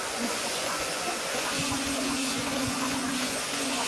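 Handheld power sanders running over large wooden slabs: a steady hiss of abrasive on wood, with a motor hum that comes in about two seconds in.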